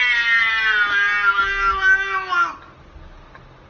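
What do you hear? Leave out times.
Domestic cat meowing.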